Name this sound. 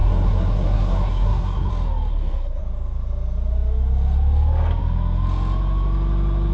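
forklift engine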